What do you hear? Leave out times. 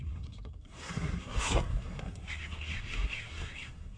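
Low wind rumble on the microphone.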